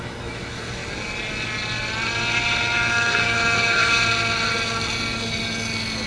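Radio-controlled model boat's motor whining at a steady pitch as the boat passes, growing louder to a peak about three and a half seconds in and then fading away.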